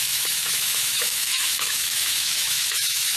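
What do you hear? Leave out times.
Chopped peanuts and yellow spice paste sizzling in hot oil in a metal wok, stirred with a metal ladle that scrapes and clinks against the pan over and over through a steady frying hiss.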